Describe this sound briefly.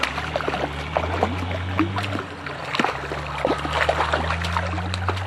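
Creek water splashing and sloshing as a hooked brown trout thrashes at the surface and hands reach in to grab it.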